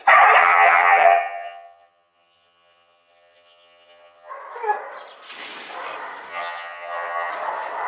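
A dog barking several times in quick succession in the first second and a half. After a silent gap, a quieter crunching of feet on loose gravel.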